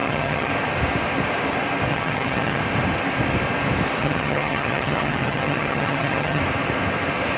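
Cylindrical grinder grinding a piston under flood coolant: a steady running noise from the grinding wheel on the metal, the machine's drives and the splashing coolant, with a faint steady whine through it.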